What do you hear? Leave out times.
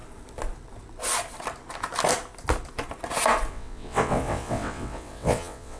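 Cardboard boxes and foil-wrapped packs of 2018 Panini Plates & Patches football cards being handled and set down on a table mat.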